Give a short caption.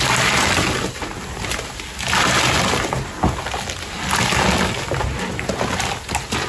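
Soapy foam sponges squeezed by hand in a basin of sudsy water: wet squelching.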